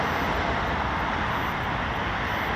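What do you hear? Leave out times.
Steady roar of distant road traffic, swelling slightly now and then.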